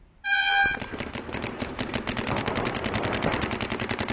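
A short horn blast about half a second in, then paintball markers firing in fast, even streams of more than ten shots a second that keep going.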